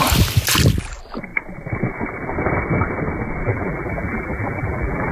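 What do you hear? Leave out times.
Wet cast net being handled and thrown at the water's edge.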